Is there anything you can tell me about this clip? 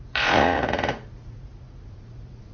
Sound effects > Objects / House appliances
squeaking of rotating desk chair
An old rotating office chair that squeaks when turned while sitting on it. Recorded with Zoom H2.
chair, creak, office, rotating, squeak